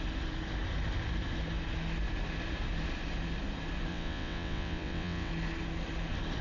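Jet ski engine running steadily under way, a constant low hum, with water rushing and spraying in the wake behind it.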